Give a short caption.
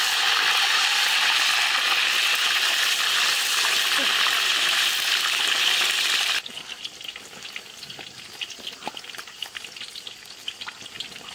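A whole fish deep-frying in hot oil in a metal wok, a loud, steady sizzle.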